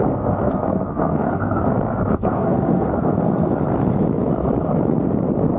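Steady wind buffeting on the microphone of a bicycle-mounted camera while riding, a dense low rumble with a momentary break about two seconds in.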